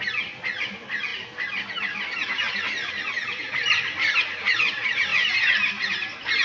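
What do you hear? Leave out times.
A roosting flock of rose-ringed parakeets calling together: many short, overlapping squawks in a dense chorus.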